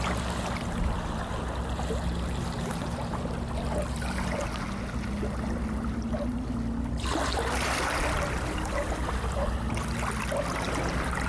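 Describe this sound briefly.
Underwater ambience.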